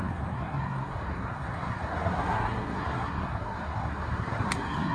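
Steady urban street background: a low rumble of distant road traffic, with one light click shortly before the end.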